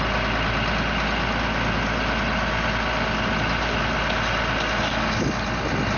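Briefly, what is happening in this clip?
Cummins ISC 5.9-litre straight-six turbo diesel of a 1997 Ford LT8000 dump truck running steadily.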